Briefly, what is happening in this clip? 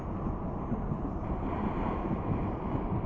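Distant Hitachi excavator running steadily while it handles scrap metal into a steel skip.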